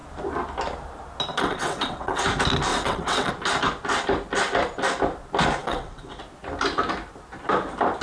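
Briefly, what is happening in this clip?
Socket ratchet wrench clicking in quick runs as it tightens the bolts of a bench vise into a wooden workbench, with pauses between the runs.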